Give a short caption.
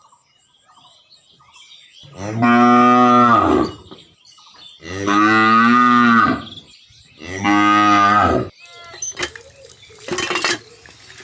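Cows mooing.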